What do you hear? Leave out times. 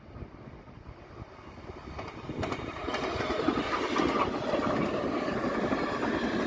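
ER2T electric multiple unit passing close by at speed.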